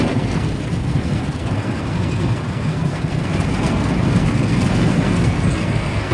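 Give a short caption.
Open-top safari jeep driving on a rough dirt track, heard from inside the vehicle.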